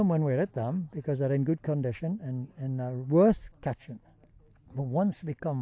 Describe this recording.
Field interview with George Purvis, skipper at Paxton netting station, one of the last two netting stations on the River Tweed in the Scottish Borders. George talks about reading the river, the fish and the wind, and his many years' experience of net fishing.